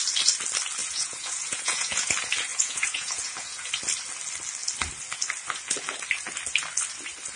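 Banana-flower pakoda pieces deep-frying in hot oil in a kadai: a steady sizzle with many small crackling pops.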